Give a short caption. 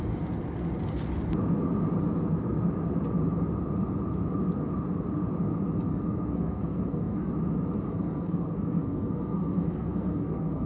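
Steady in-flight cabin drone of an Airbus A320-214, its CFM56 engines and airflow heard from a passenger seat.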